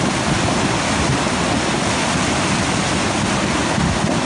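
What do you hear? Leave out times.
A creek in full flood rushing loudly in a churning torrent.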